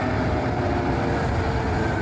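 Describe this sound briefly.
Caterpillar 785C mining haul trucks' V12 diesel engines running as the trucks drive past in a line, a loud, steady, deep rumble with a faint whine that slowly drops in pitch.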